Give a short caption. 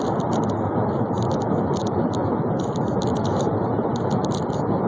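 Steady road and engine noise heard inside a car cruising on a freeway.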